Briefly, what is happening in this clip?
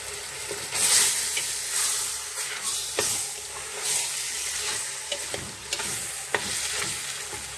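Marinated meat and chopped onions sizzling in hot oil in a stainless steel pot as they are browned and turned with a wooden spoon.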